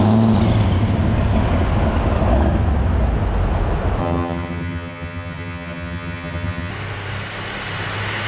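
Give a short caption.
Alcohol-burning Light Super Stock pulling tractor engine running wide open under load, with a high turbo whistle over it; its pitch wavers.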